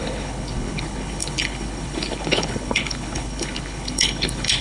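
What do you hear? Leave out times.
Close-miked mouth sounds of people eating amala and ogbono soup by hand: chewing with scattered sharp wet clicks and smacks.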